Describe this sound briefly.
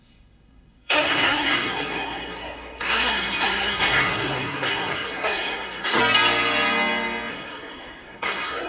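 Church bells from an eight-bell peal in B-flat (cast by Pruneri in 1909, three by Ottolina in 1948) being swung and struck in an irregular sequence of about nine strokes.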